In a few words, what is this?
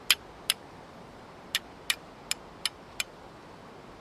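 clicks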